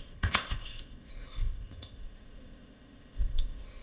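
A handful of separate computer keyboard keystrokes, sharp clicks with pauses between them, the loudest about half a second in. A faint steady low hum sits underneath.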